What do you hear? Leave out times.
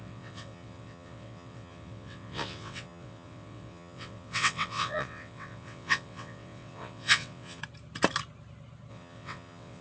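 Irregular small clicks and taps of a screwdriver, screws and a plastic mounting bracket being worked on a car stereo head unit.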